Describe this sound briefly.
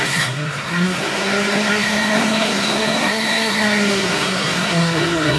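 Breville centrifugal juicer's motor running on high, with a loud steady hum and the grinding of a cucumber being pushed down the feed chute and shredded.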